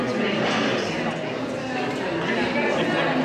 Soundscapes > Indoors
Dutch crowd busy internal walla ZIMIHC cafe 11-10-2025. Recorded with iPhone 16 stereo microphones.
Busy walla of Dutch people near a bar/cafe. Some kitchenware sounds.